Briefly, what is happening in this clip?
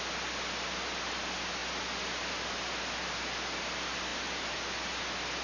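Steady, even hiss of recording noise with a faint low hum beneath it, unchanging throughout.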